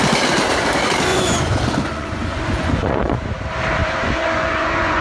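MBTA commuter rail train passing at speed. Its wheels click rapidly over the rail joints as the last coaches go by, and the clatter dies away about two seconds in. There is a brief rush of noise about three seconds in, then a fainter steady rumble with a thin steady tone as the train recedes.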